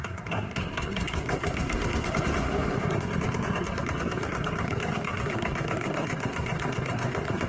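Mitsubishi SD85 8 hp single-cylinder diesel engine picking up speed about half a second in, from slow, separate beats to a fast, even beat, then running steadily.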